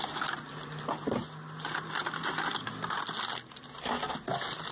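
Packaging being handled: plastic crinkling and rustling in irregular bursts, with a few light knocks.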